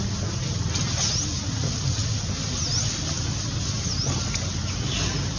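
Outdoor background of a steady low engine rumble, with a short, high chirp that dips and rises again repeating about every one and a half seconds.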